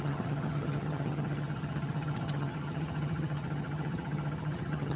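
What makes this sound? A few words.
locomotive engine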